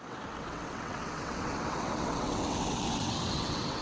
Sound effects > Vehicles
tampere car27
automobile, car, vechicle